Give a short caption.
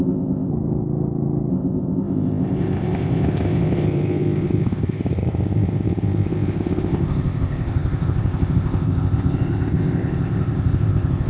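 Motorcycle engine running steadily while being ridden.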